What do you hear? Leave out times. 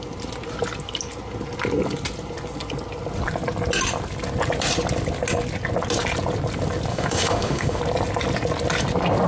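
Ladle stirring a stainless steel pot of simmering soup: liquid sloshing, with repeated sharp clinks and knocks of metal on the pot.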